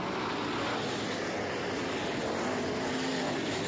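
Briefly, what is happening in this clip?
A pack of street stock race cars' engines running hard on a dirt oval, a loud, continuous roar of many engines at once with pitches wavering up and down as they race through the turns.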